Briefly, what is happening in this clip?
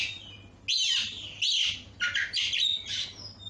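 Oriental magpie-robin singing.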